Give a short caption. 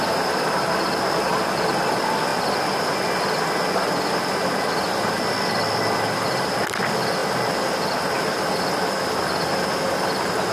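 Insects trilling steadily over an even low hiss of outdoor background noise.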